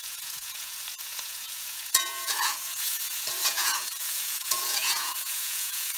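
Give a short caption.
Boiled potato chunks frying in melted butter in a cast-iron skillet over a gas flame, sizzling steadily.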